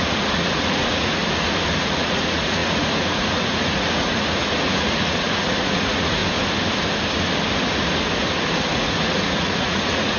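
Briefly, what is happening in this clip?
Heavy rain pouring steadily, an even hiss that does not let up.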